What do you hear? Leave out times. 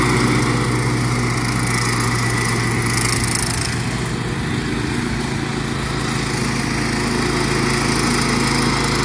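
Howard Price Turfblazer 48-inch walk-behind mower's engine running steadily under load while mowing grass.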